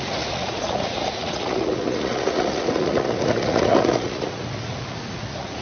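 Longboard wheels rolling on an asphalt path, a steady rumble that swells for a moment a little past halfway as the board leans into a carving turn.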